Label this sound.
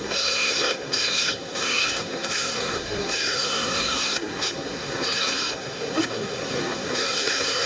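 bench grinder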